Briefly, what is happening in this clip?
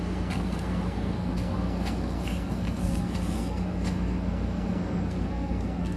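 Steady electric hum of a ceiling fan running, with scattered light clicks over it.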